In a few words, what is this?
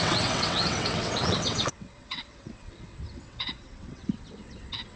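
birds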